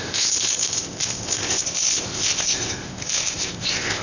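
Plastic trash bags and discarded items in a dumpster being handled and rummaged through: irregular bursts of high, crisp crinkling and clicking.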